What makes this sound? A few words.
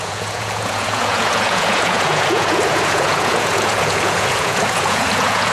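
stream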